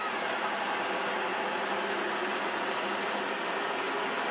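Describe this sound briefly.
Heavy lorries towing fairground ride trailers, their engines running in a steady drone.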